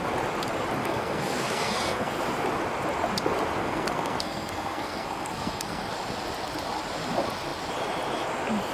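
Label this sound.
campfire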